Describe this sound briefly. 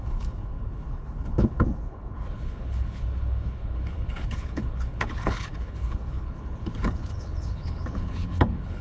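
Cut wooden poles knocking and clattering against each other and the log supports as they are laid across a bed frame, in scattered single knocks.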